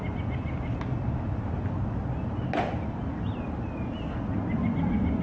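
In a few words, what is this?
heel clicks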